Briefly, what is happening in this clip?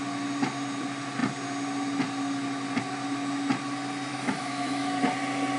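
MakerBot Replicator 3D printer running a print: a steady hum from its motors and extruder cooling fan.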